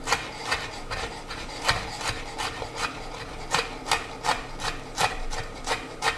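Chef's knife chopping a red chilli on a wooden cutting board: a steady run of light knocks, about three a second.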